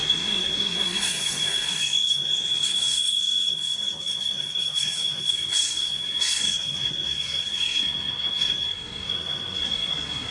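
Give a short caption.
Freight cars of a CSX mixed freight train rolling past close by, the wheels rumbling on the rails with scattered clanks and clicks.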